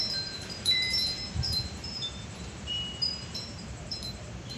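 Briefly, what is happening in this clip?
Oriental magpie-robin singing.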